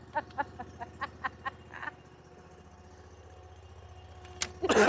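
Engine of a hydraulic log splitter idling with a steady low hum. Over it, a run of short bursts of laughter fades out over the first two seconds.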